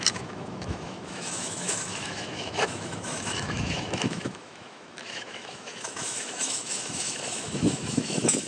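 100-foot J.C. Penney tape measure being wound back into its case, with irregular clicks and rattles from the reel and the blade scraping through a cloth as it reels in. There is a brief pause about halfway through.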